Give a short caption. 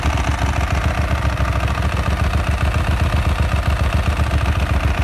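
Ducati 1198 SP's 1198 cc L-twin engine running through a Termignoni exhaust.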